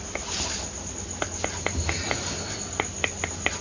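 A steady, high-pitched pulsing trill like an insect's, with a scatter of soft clicks over it and a brief hiss about half a second in.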